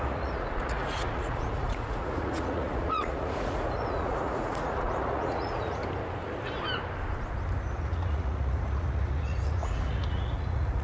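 Scattered short bird calls. A few brief chirps glide in pitch, the loudest about two and a half seconds in and another about six and a half seconds in, over a soft steady hiss of gentle waves at the shore.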